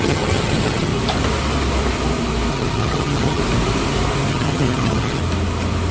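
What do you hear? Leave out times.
Chicken pieces deep-frying in a large pot of bubbling oil, a steady sizzle.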